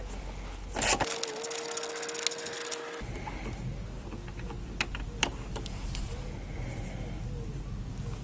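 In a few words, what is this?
ratchet wrench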